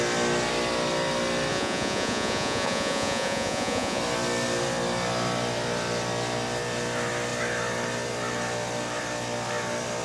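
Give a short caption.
Carrier WeatherMaker 50TCQD 12.5-ton rooftop heat pump running in its defrost cycle.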